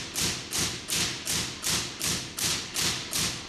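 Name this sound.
Van de Graaff generator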